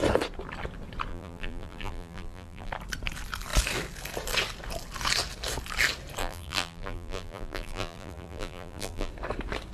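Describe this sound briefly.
Close-miked eating: slurps of noodle soup sipped from a bowl, a few of them long and loud, among continuous wet chewing and crunching bites of crisp fried pastry.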